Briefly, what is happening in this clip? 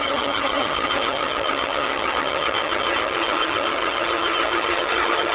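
Large twist drill in a milling machine spindle drilling a 57/64-inch clearance hole through cast iron.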